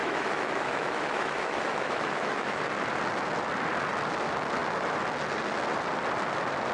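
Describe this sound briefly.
Wind rushing over the camera microphone on a moving Honda Rebel 250 motorcycle, with its air-cooled parallel-twin engine running steadily at cruising speed underneath.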